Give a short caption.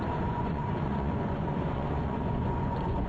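Steady road and engine noise inside a car's cabin at highway speed: a loud, even rumble with a faint steady whine above it.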